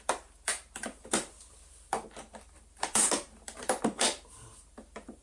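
Plastic body of a Miele C3 canister vacuum clicking and creaking in an irregular string of sharp clicks and knocks as its shell is pried and worked apart by hand. The loudest clicks come about three and four seconds in.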